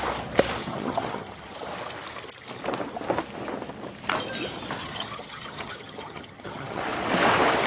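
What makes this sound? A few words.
water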